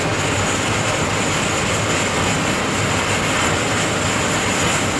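BRS12A multi-fuel stove burning with its valve part-open, a steady rushing flame noise. The generator tube is not yet hot enough to vaporise the fuel, so the fuel burns as a tall yellow flare rather than a clean burner flame.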